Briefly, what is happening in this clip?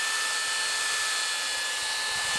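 Handheld electric belt sander running steadily as it sands a wooden window sash repaired with epoxy.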